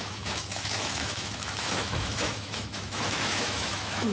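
Dense rustling and crackling noise made of many small ticks close together, with a brief dropout near the end.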